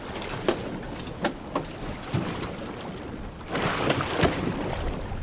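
Scattered knocks and clunks of fishing gear being handled on a boat, over steady boat and wind noise that swells for a second or so near the end.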